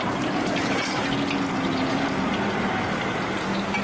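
Steady rushing roar of a gas wok burner with a low hum underneath, under a wok being stirred with a metal spatula.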